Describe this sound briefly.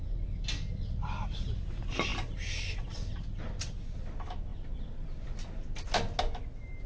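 Metal hand tools clinking and knocking against the metal parts of a Hecht 746 petrol tiller as it is taken apart: scattered sharp knocks.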